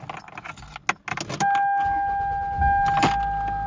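Ignition keys jangling as the key is turned, then the Toyota's engine cranks and starts about three seconds in and settles into a high cold-start idle, near 1,800 rpm. A steady high-pitched tone sounds from about one and a half seconds in and carries on.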